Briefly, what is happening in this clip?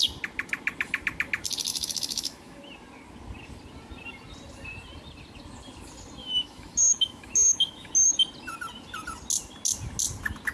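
Bird chirps in a repeating loop.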